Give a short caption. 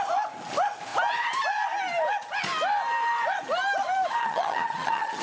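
Several men yelling and whooping war cries over and over, with the splashing of feet running through knee-deep swamp water.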